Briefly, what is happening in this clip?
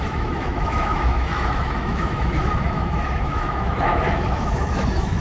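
Freight train in a rail yard: a steady low rumble of diesel locomotives and rolling freight cars, with a steady high whine over it.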